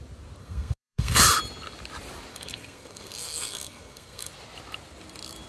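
Close crackling and rustling handling noise, with a sharp loud burst just after a brief dropout about a second in, then scattered clicks and crackle.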